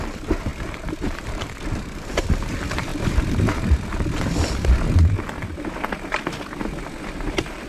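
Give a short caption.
Mountain bike being ridden over a rough forest trail.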